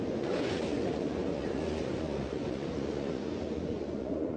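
Sea noise: a steady wash of ocean waves, swelling about half a second in.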